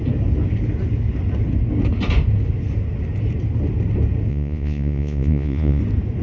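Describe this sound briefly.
Electric train heard from inside the front of the cab, running at reduced speed for strong wind: a steady low rumble of wheels on the rails.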